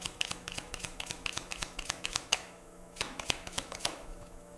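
Tarot cards being shuffled by hand, a quick run of sharp card snaps and slaps that stops about four seconds in.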